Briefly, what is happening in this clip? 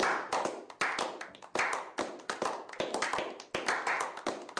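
A small group of people clapping their hands.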